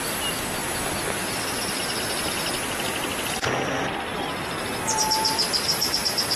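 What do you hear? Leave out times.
Insect trilling outdoors.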